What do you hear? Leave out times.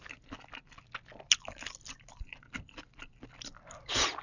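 Close-miked slurping of black-bean-sauce noodles and wet chewing of noodles and seafood.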